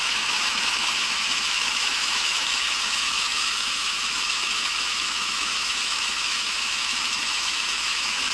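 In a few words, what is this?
river rapid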